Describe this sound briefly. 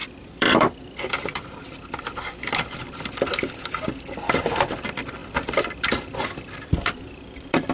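Scattered sharp clicks, knocks and rattles of an Xbox power supply's plastic case being unscrewed and prised apart by hand, with small parts handled. A few knocks stand out louder than the rest.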